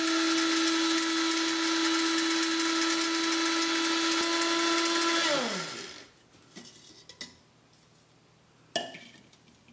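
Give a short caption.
Electric blade spice grinder grinding roasted cumin seeds into a fine powder.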